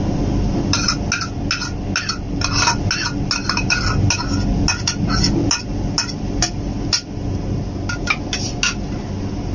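Irregular clinks and scrapes of a utensil against a bowl and a frying pan as a yogurt-and-whipping-cream mixture is tipped and scraped into the pan. The clinks start about half a second in and run on until near the end.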